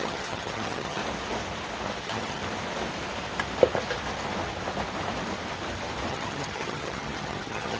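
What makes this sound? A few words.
wiring connector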